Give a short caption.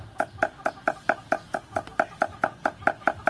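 Cleaver chopping garlic on a round wooden chopping block.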